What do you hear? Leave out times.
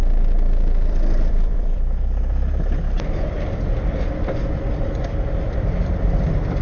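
Volkswagen Polo 1.4D's naturally aspirated four-cylinder diesel engine running under way, heard from inside the cabin shortly after a cold start.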